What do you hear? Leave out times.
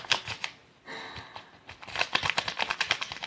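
Crinkling of a bag of cornstarch being tipped and handled, with rapid scratchy ticks of cornstarch being stirred and scraped into hand-soap slime in a small plastic tub.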